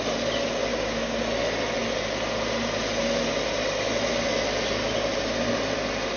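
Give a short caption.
Engine of a loaded light truck running slowly as it crawls over deep ruts, with a steady whine over a low hum.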